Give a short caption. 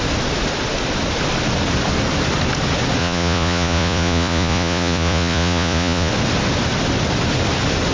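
A small trowel scraping and digging in gravel and mud on bedrock.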